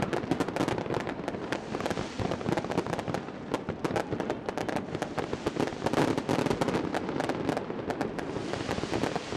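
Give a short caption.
Aerial fireworks going off in rapid succession: a dense, unbroken crackle of many sharp bangs.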